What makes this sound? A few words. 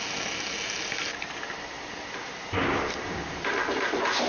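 falcon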